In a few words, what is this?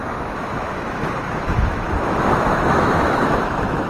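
ocean waves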